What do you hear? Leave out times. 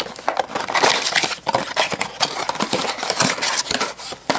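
Cardboard trading-card blaster box being handled and opened by hand: a busy run of scrapes, clicks and crinkles as the box flaps and the card packs inside are worked loose.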